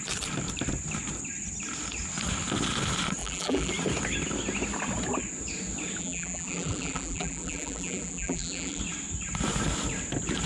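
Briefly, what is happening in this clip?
Outdoor natural ambience: birds chirping and calling over a steady high-pitched drone, with scattered short clicks and knocks.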